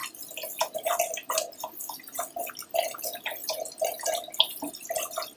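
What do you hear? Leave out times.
Kitchen tap running into a stainless steel sink, the stream splashing irregularly over hands and leafy greens being rinsed under it.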